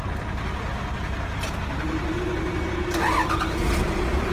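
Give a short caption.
Komatsu WA200 wheel loader's diesel engine running steadily at idle.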